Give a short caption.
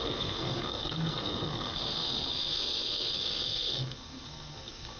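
Underwater recording through a camera housing: a steady low hum and hiss.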